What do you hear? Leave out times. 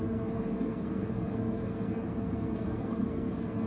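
Steady low drone of cooking equipment with a constant hum, under a pancake frying on a large round griddle, with a few faint clicks.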